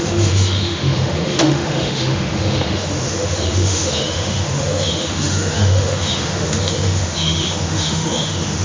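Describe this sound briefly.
Small birds chirping faintly and repeatedly over a low, steady hum.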